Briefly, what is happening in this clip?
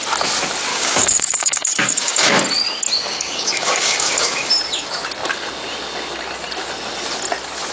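Dogs moving about in a truck bed piled with dry cut grass: irregular rustling and crunching of the hay.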